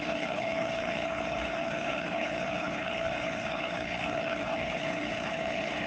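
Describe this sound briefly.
A small wooden fishing boat's engine running steadily under way, holding one unchanging pitch throughout.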